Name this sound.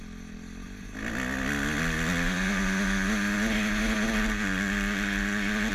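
vehicle engine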